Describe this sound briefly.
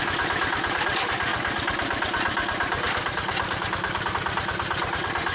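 Two-wheel hand tractor's single-cylinder diesel engine running steadily with a rapid, even firing beat, with a few sharp clicks over it.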